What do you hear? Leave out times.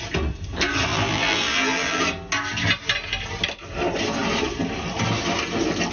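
Water splashing and sloshing in a large metal cooking pot, a steady rushing noise with a few short breaks.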